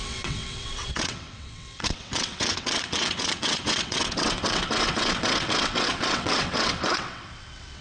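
Pneumatic impact wrench hammering on a fastener of a Chevy truck's rear axle during differential teardown. It starts about one and a half seconds in, runs as an even, rapid series of sharp blows, about four to five a second, for about five seconds, and then stops.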